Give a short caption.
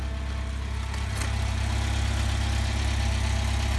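Talbot Express camper van's engine idling steadily, heard from underneath the van.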